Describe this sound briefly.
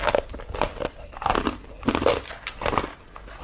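Soft, powdery freezer frost being bitten and chewed close to the mouth.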